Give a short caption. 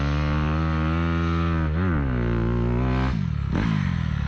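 Dirt bike engine being ridden hard, its pitch rising and falling as the throttle is opened and closed and the gears change.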